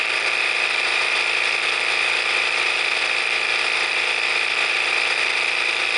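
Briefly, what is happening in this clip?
Visible V8 model engine test rig running steadily during the run-in of a new crankshaft: an even mechanical whir with a steady high whine and a light rattle of the spinning rotating assembly.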